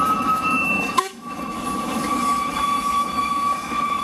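Narrow-gauge passenger carriages rolling slowly past on the rails, with a steady high-pitched squeal from the wheels over the low rumble of the running gear. The sound briefly drops out about a second in.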